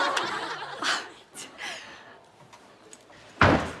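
Laughter that fades out over the first second or so, then a single short, loud thump near the end.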